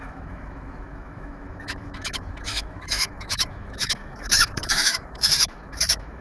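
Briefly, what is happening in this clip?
Peregrine falcon calling.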